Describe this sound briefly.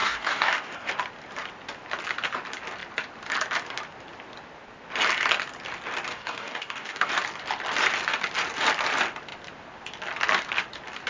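Parchment paper crinkling and rustling as a silicone spatula presses and spreads thick cookie dough across it, in irregular strokes.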